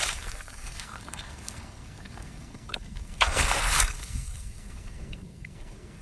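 Water splashing and sloshing around a mirror carp held in a wet plastic retention sling at the water's edge: two short splashes, one at the start and a louder one about three and a half seconds in, with light drips and clicks between, over a steady low rumble.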